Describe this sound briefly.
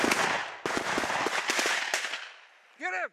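A rapid volley of many overlapping shotgun blasts from several hunters firing at a flock of mallards.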